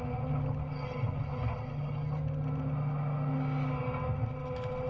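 Doosan Solar 255 LC-V excavator's diesel engine running steadily at working revs as the hydraulic shear grips and splits timber, with a few faint cracks from the wood.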